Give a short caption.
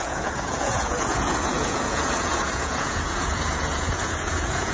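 Steady road traffic noise.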